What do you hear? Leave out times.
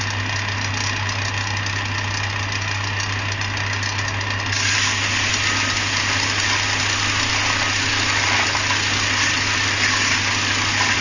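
Belt sander running with a steady motor hum while an iron bar is pressed flat against the abrasive belt, giving a grinding hiss as it strips black mill scale from the metal.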